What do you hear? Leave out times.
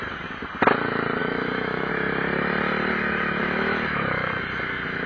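Honda CRF250L dual-sport motorcycle's single-cylinder four-stroke engine running at low revs on a trail ride, rising and falling with the throttle.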